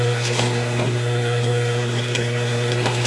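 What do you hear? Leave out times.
Cozzoli FSV50 mini monoblock vial filling and stoppering machine running.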